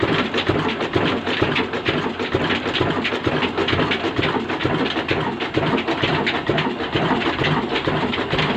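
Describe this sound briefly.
Old 20 hp stationary engine with a heavy flywheel running steadily under load, a loud rhythmic beat with mechanical clatter.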